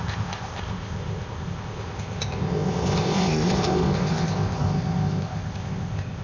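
Truck engine running, swelling louder about halfway through and then easing back; it drops away abruptly just before the end.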